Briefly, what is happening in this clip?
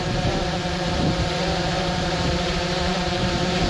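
DJI Phantom 3 Advanced quadcopter hovering close by, its four propellers making a steady, insect-like buzzing hum.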